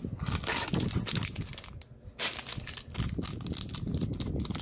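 A cardboard hanger box of 2020 Bowman Platinum cards being opened and its foil card packs handled, crinkling irregularly.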